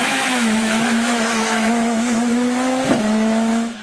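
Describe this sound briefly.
Skoda Fabia S2000 rally cars' naturally aspirated 2.0-litre four-cylinder engines driven flat out on tarmac stages, revs climbing and dropping through quick gear changes and lifts into corners, with some tyre squeal. Several passes are cut together, so the sound jumps abruptly a few times.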